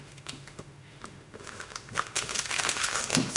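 Foil wrapper of a Pokémon booster pack crinkling as it is opened by hand: a few small crackles at first, then a dense run of crinkling from about halfway through.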